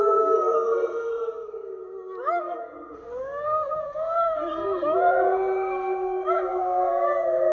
Sound effects > Animals
I voice acted all the wolves at my home studio with Blue Snowball microphone. For God's Glory! Edited with Audacity .